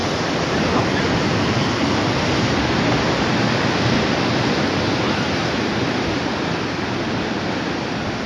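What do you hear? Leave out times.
Sea surf washing against a rocky shore: a steady rushing noise with no distinct breaks.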